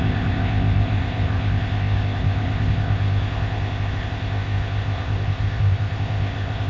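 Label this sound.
hum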